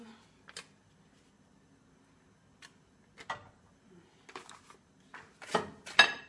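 Scattered clicks and knocks of a knife and butter on a plastic cutting board and a frying pan as butter is cut and dropped into the pan. About two-thirds through comes a short ringing metallic clink, the loudest sound.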